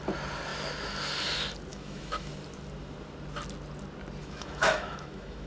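Fingers mixing and squeezing rice with chicken-innard curry by hand: soft wet squishing with a few small clicks and a sharper squelch about five seconds in. A hissing rush of noise fills the first second and a half, over a steady low hum.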